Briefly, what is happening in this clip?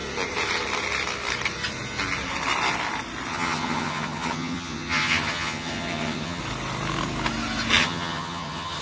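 A small handheld electric glue-removal tool runs with a steady low hum as its spinning metal rod scrapes old screen adhesive off the edge of a phone's frame.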